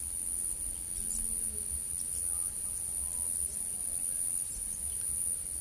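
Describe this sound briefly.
An insect calling: one unbroken, high-pitched tone, with a low, uneven rumble underneath.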